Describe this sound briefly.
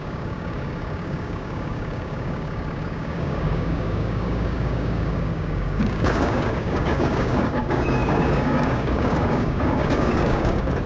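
Pickup truck with a front snowplow driving through snow.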